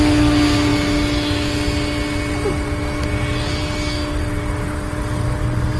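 Rigid-rotor model helicopter flying high overhead: a steady, even-pitched drone of engine and rotor that slowly fades as it moves away.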